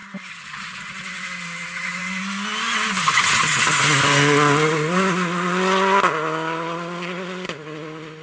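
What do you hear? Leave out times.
Citroën C3 Rally2 rally car's engine approaching at speed, passing close and pulling away.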